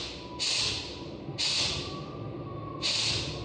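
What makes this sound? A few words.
spray gun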